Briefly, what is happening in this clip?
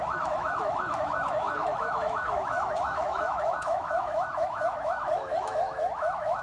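Police siren sounding a fast yelp.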